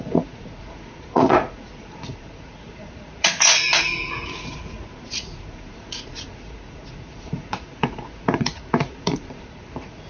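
Light metallic clicks and taps of a screwdriver against a motorcycle carburetor, with a sharp click about one and a half seconds in and a ringing metal clink about three and a half seconds in that fades over about a second.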